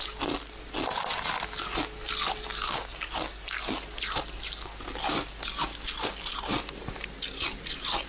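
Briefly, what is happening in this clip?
Biting into and chewing chunks of white frosty ice close to a clip-on microphone.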